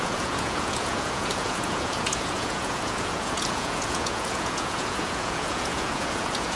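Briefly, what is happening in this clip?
Steady rain, an even hiss with scattered sharp ticks of single drops, no thunder.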